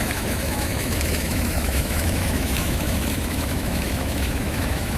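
Wind buffeting the microphone outdoors: an uneven low rumble over a steady hiss.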